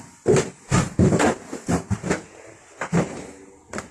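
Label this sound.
footsteps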